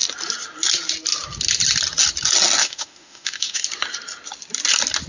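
Rustling and crinkling as trading cards are handled and slid against one another, with scattered light clicks.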